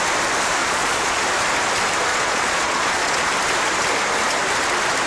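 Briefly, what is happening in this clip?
Large audience applauding: a dense, steady wash of clapping.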